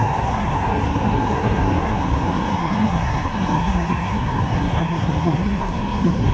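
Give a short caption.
Bombardier M5000 Manchester Metrolink tram running at speed, heard from inside the car.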